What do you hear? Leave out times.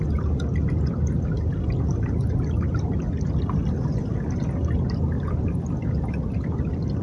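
Water of a partly frozen stream flowing gently over stones: a steady trickling rush.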